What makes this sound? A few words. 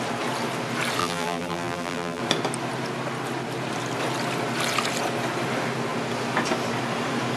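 blender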